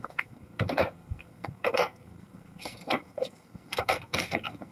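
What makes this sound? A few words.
clicks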